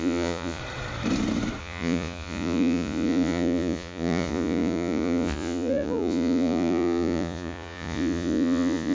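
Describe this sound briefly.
Enduro dirt bike engine, heard from the rider's own bike, revving up and down continuously as the throttle is worked on a rough trail.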